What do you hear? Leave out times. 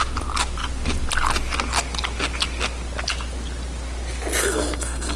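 A man chewing barbecued pork close to a desk microphone, with many short, sharp clicks and smacks throughout.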